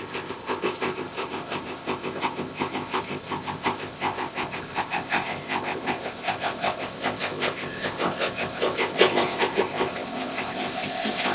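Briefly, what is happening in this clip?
Narrow-gauge Brigadelok steam tank locomotive running toward the listener and passing close by, its rhythmic exhaust beats growing steadily louder.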